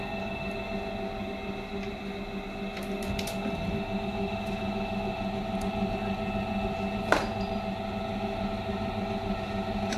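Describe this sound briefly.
Motor of an 8 mm vial cap crimping machine running with a steady hum of several tones, with a few sharp clicks.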